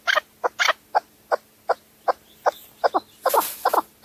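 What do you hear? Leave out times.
Chukar partridge calling.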